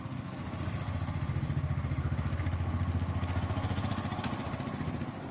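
A motor vehicle engine running close by, with a steady low pulsing hum that grows louder about half a second in, holds, and fades away a little after the middle.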